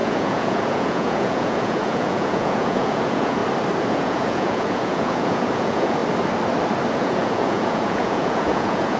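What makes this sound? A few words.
rapids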